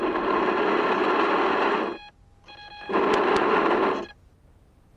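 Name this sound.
electric motor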